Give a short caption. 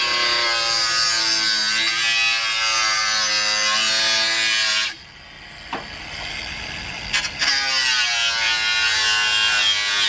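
Angle grinder with a metal cutoff wheel cutting through steel unistrut channel: a loud, high, gritty screech whose motor pitch sags as the wheel bites and recovers.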